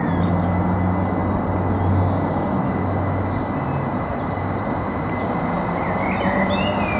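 Class 333 electric multiple unit approaching on the line: a low steady hum that grows slowly louder, with a whine rising in pitch near the end. A few short bird chirps over it.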